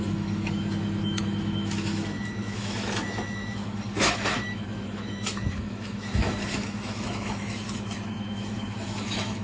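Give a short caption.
Restaurant kitchen sounds: a steady low hum of kitchen equipment under scattered sharp knocks and clinks of a spoon, plastic bowl and plate being handled.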